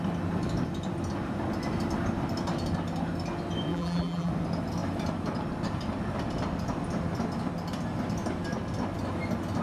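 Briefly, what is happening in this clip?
Komatsu PC450LC crawler excavator's diesel engine running steadily with a constant low hum and mechanical clatter.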